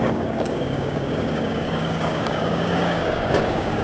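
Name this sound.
vehicle engine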